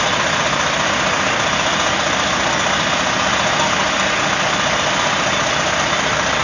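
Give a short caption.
Fire truck engine running steadily, a constant loud drone.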